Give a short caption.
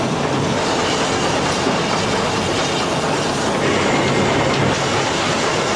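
Footplate noise of BR Standard Class 2 2-6-0 No. 78022, fitted with a Giesl ejector, running at speed: exhaust, wheels on rail and cab rattle merge into one loud, even noise.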